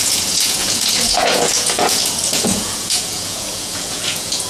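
Whole cumin seeds sizzling and crackling in hot mustard oil, with scattered sharp pops that thin out after about three seconds.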